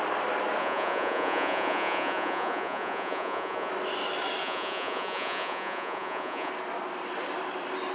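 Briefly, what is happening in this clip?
Steady background chatter of many people talking at once.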